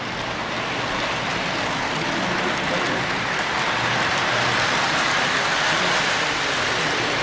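Model train rolling past close by, its diesel locomotive and freight cars making a steady running rumble and clatter on the track that grows a little louder.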